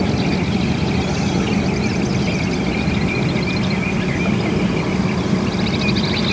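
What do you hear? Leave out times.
Outdoor ambience: birds chirping intermittently over a steady low rumble of background noise and a constant thin high-pitched hum.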